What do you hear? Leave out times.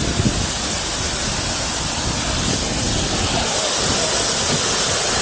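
Waterfall rushing into a rock pool, a steady noise with no pauses, with a few low thumps now and then.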